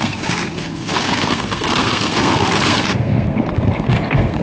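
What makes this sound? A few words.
plastic bag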